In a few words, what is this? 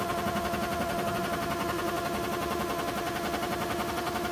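motorcycle engine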